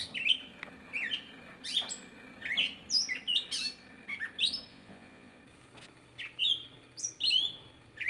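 Songbirds chirping in a tree canopy: short, high calls, many sliding down in pitch, coming in quick irregular runs with a short lull just past the middle.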